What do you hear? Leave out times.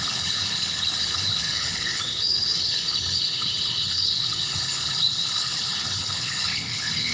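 Steady outdoor waterfall ambience: a constant rush of falling water with a shrill, unbroken insect drone over it.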